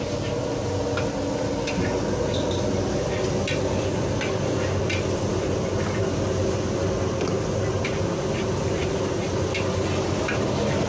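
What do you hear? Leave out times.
Metal spatula scraping and clacking irregularly against a large wok as noodles are stir-fried, over a steady sizzle of frying.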